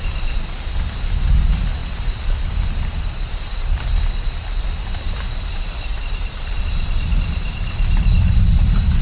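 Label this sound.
thunder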